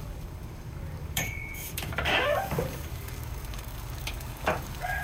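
The lid of a Char-Griller Gravity 980 charcoal smoker being lifted open. There is a brief metallic squeal about one and a half seconds in, then a few scrapes and clicks, all over a steady low hum.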